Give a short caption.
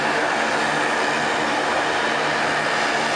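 Saab 2000's two Allison AE2100A turboprop engines running as the aircraft taxis in.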